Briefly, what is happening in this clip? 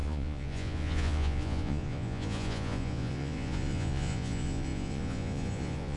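Fishing boat's engine running steadily with a low hum, with occasional knocks and rustles as crabs and a plastic sack are handled on deck.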